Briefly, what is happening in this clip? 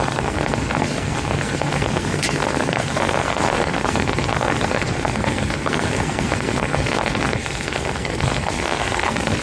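Steady rain falling on garden plants, a dense even hiss of many small drop hits on leaves and flowers.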